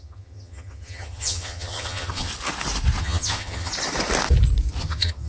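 Footsteps through grass and the rustling of leafy tree branches, starting about one and a half seconds in after a near-silent moment and growing louder with a low rumble toward the end.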